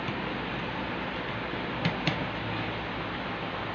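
Steady room hiss with two light clicks about two seconds in, plastic toy cars being set down and adjusted on a tabletop.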